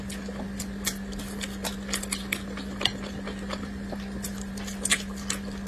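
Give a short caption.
Close-miked eating sounds of a person chewing braised fish and steamed bun.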